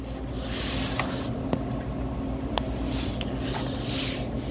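A steady low mechanical hum, with a few light clicks.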